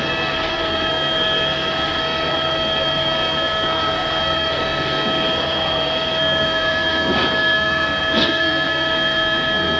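Steady electrical hum with several constant high tones over it, the background noise of a news helicopter's intercom audio feed. Two faint brief blips come past the middle.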